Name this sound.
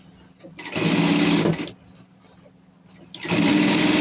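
sewing machine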